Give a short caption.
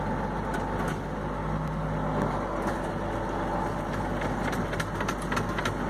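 Tractor engine running steadily, heard from inside the cab.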